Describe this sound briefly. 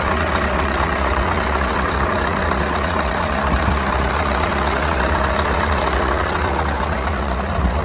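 Scania R560's 16-litre V8 diesel idling steadily.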